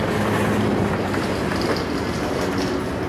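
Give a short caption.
Norfolk Southern intermodal freight train's double-stack container well cars rolling past, with steady wheel-on-rail noise and a few brief high squeals.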